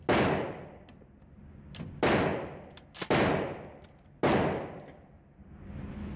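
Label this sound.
rifle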